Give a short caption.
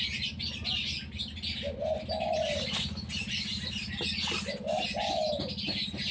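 Birds calling in a pen.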